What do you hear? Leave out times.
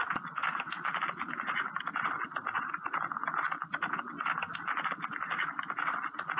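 Horse hooves galloping.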